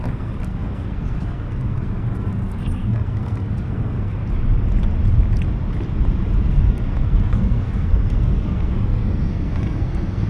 Grünau, Berlin, Deutschland - autumn Sunday at the pier
freighter passing by, gentle waves lapping, people waiting for the ferry
(Sony PCM D50, Primo EM172)